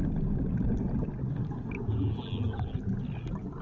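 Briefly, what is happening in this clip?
Scuba diver breathing underwater through a regulator. Each breath is a short hiss of inhaling.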